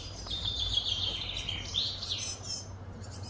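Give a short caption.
Wild birds calling outdoors.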